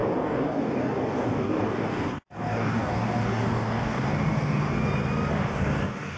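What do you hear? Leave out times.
Ferrari 599's V12 engine running low in traffic.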